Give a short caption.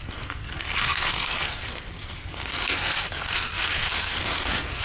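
Clear plastic bags crinkling and rustling in irregular bursts as bagged welding cables are handled and moved about.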